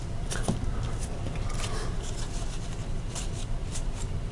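Trading cards being handled, flicked through and gathered into a stack by hand: a string of light, irregular snaps and rubs of card against card.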